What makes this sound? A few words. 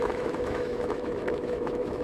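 vehicle motor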